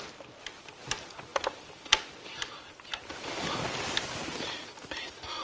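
Buttons of a push-button desk telephone pressed one at a time to dial a long number: a slow series of separate sharp clicks.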